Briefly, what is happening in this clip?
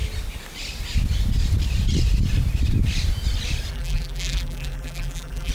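Many birds chirping and calling at once, a dense chorus of short calls throughout.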